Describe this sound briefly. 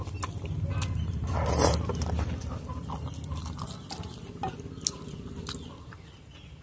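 A man slurping and chewing instant ramen noodles, with chopsticks clicking against the plate.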